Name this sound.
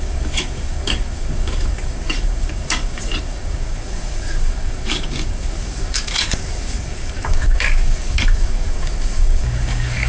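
handling noise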